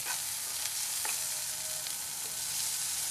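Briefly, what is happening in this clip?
Clinks and knocks of kitchenware.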